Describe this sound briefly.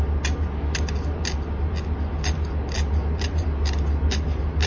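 Barnhart 5/6 universal curet scraping the front teeth of a plastic typodont in small overlapping working strokes.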